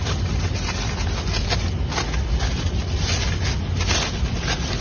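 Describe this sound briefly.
Scattered light scrapes, rustles and small knocks of hands handling sandwich fillings and cookware, over a steady low rumble.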